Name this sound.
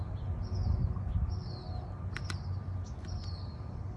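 bird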